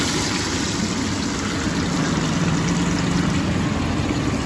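Oil bubbling and sizzling steadily as chicken deep-fries in a wok, over a low engine hum of road traffic.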